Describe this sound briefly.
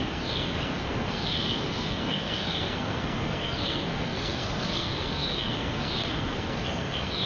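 Forest background.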